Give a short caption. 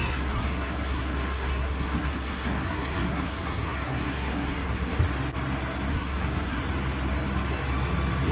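Steady low hum with a hiss, like a fan or other room machinery, with a couple of faint small clicks.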